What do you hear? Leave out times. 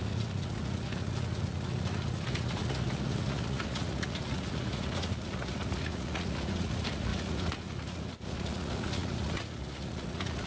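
Rockster R1100 mobile impact crusher running while crushing and screening river gravel: a steady low drone from the plant under a dense, continuous clatter of stones.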